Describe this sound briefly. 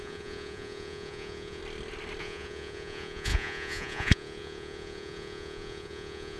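Small Honda four-stroke single-cylinder dirt bike engine running flat out at a steady pitch while riding, the bike at its top speed.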